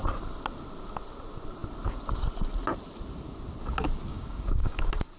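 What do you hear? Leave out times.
Sea kayak being paddled through choppy water.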